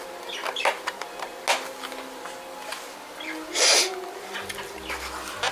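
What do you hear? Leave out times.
Cardboard and plastic packaging being handled and opened by hand: a few sharp clicks.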